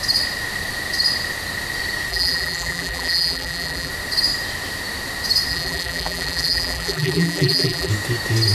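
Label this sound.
cricket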